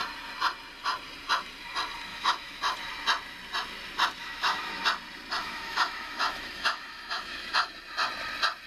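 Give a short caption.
Model of Yosemite Valley Railway 1922 Baldwin 2-6-0 steam locomotive No. 29, with onboard sound, running with steady, even exhaust chuffs over a constant steam hiss.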